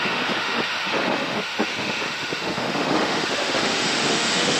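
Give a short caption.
Boeing 747-400 landing and rolling out on the runway, its four jet engines making a broad, steady jet noise.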